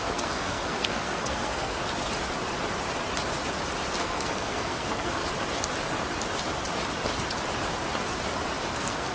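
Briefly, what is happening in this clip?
Steady rain: an even hiss with a fine patter of drop ticks that does not let up.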